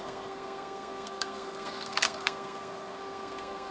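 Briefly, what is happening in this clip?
Scattered light clicks and taps from hands working an oscilloscope's front-panel knobs, buttons and probe, over a steady electrical hum with several constant high tones.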